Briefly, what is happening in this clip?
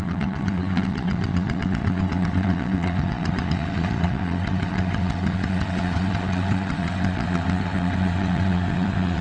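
Single-cylinder diesel engine of a Kubota RT155 two-wheel walking tractor running steadily with a fast, even beat.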